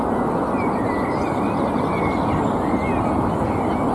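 Birds calling faintly and repeatedly over a steady outdoor noise, likely wind on the microphone.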